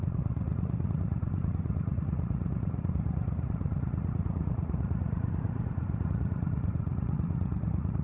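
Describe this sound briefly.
Triumph Rocket 3 Classic's 2.3-litre three-cylinder engine running steadily at low revs while the bike crawls in slow traffic.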